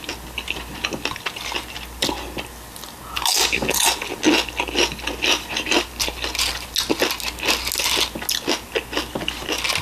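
A person biting into crunchy food close to the microphone, one crisp crunch about three and a half seconds in, then chewing with many small crackling crunches.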